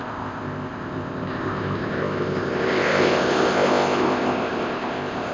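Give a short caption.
Ocean surf breaking and washing up over a rocky, pebble-strewn beach on an incoming tide.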